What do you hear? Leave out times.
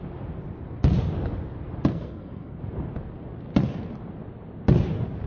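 Aerial fireworks shells bursting.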